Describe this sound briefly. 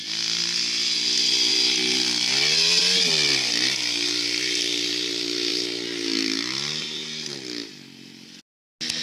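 Dirt bike engines revving up and down while riding, the pitch climbing and falling again and again with the throttle.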